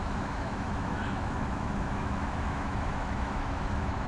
small omni microphones through open motel window